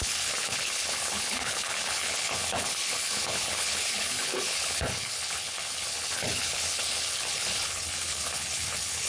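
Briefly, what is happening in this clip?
Small tangra fish sizzling steadily as they fry in hot oil in a metal wok on high heat. There are scattered scrapes and clicks from a metal spatula turning them in the pan.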